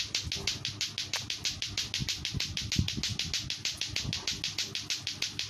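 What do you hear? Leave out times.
Lato-lato clackers: two hard plastic balls on a cord swung up and down, striking each other in a fast, steady, unbroken rhythm of sharp clacks.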